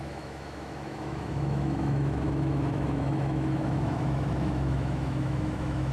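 A motor vehicle's engine running with a steady low hum, growing louder about one and a half seconds in and easing slightly near the end.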